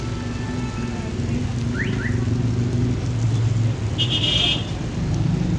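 Street traffic noise: a steady low engine rumble, with a short high-pitched tone about four seconds in.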